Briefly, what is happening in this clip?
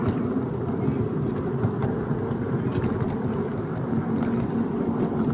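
Small miniature-railway work train, a shop-built locomotive pulling a flat car, rolling along 7½-inch gauge track.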